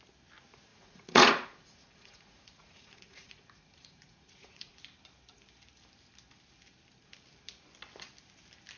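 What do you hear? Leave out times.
Plastic pouch of thawed cream-style corn crinkling and squelching as it is squeezed out into a saucepan, with faint scattered rustles and ticks.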